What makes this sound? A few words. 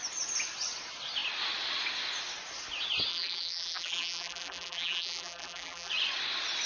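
songbirds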